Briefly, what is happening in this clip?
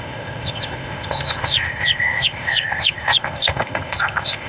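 Newly hatched native chicken chicks peeping.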